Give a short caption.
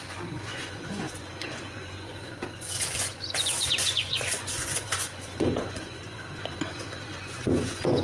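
Hands pressing and patting pizza dough flat on floured parchment paper, with a few soft knocks on the counter.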